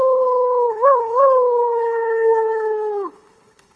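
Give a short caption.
A man imitating a wolf howl to get wolves to answer.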